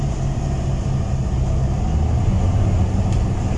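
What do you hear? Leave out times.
Interior sound of a diesel bus under way: engine and road rumble, the engine note rising and falling as it pulls away and changes gear.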